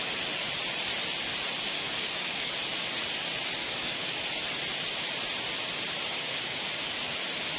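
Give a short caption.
Very heavy rain pouring steadily, an even, dense hiss that holds unchanged throughout.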